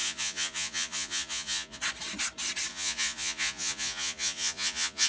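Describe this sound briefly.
Hand sanding of a metal exhaust pipe end.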